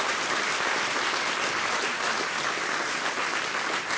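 Large audience applauding, a dense steady clapping that begins to thin out near the end.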